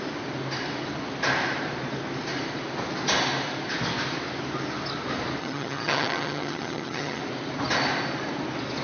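A steady mechanical drone with four sharp knocks, roughly two seconds apart.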